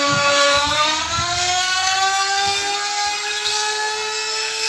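Small handheld electric power tool running with a steady motor whine, its pitch climbing slightly about one and a half seconds in.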